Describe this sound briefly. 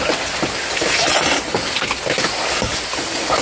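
Heavy rain falling, a dense, uneven patter of drops.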